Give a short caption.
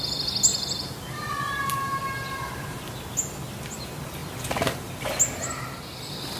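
Steady low background hum with small songbirds calling now and then: a few buzzy chatters, a pair of falling notes and brief high chips.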